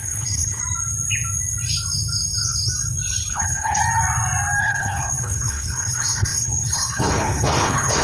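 Small birds chirping in short scattered calls over a low steady background rumble. About three-quarters of the way in, a run of brushing, rustling strokes starts, roughly two a second, as the bonsai's ficus leaves are handled and stripped.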